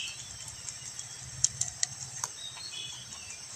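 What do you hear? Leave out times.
Rabbit biting and chewing a broad leaf close up.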